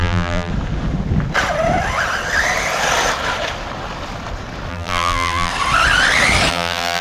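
Arrma Typhon 6S brushless RC buggy driving across dirt, its electric motor giving a rising whine as it speeds up, once about one and a half seconds in and again about five seconds in.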